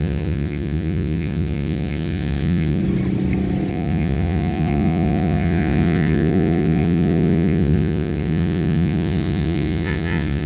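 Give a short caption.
Traffic on a wet road: motorcycle and car engines running and passing at low speed, a steady rumble with shifting engine hum.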